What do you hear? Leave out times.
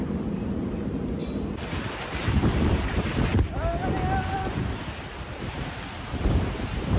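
Heavy rain with gusting wind buffeting the phone microphone, typhoon weather.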